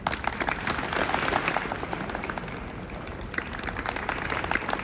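A crowd applauding: many hands clapping at once, loudest about a second in, easing off, then picking up again near the end before cutting off sharply.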